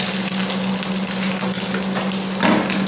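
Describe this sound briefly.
Egg omelette frying in margarine in a nonstick frying pan: a steady sizzle full of small crackles, with the clicks and scrapes of a silicone spatula and fork turning the egg.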